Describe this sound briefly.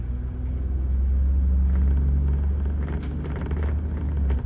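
Diesel engine of a Dennis Trident 2 double-decker bus idling with a steady low hum.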